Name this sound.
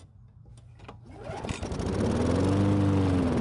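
lawn mower engine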